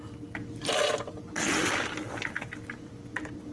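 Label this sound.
food processor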